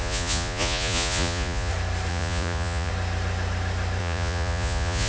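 A few light clicks and knocks from handling the parts of a new chair being assembled, about half a second in and again near the end, over a steady low hum.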